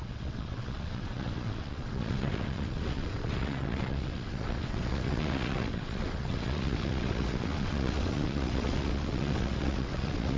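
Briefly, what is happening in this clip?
Wind buffeting the microphone: a loud, low rumbling noise that swells and eases in gusts throughout.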